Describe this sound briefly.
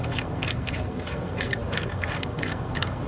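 Small chrome faucet fittings handled in the fingers: faint, scattered metal clicks and ticks as the threaded parts touch and turn.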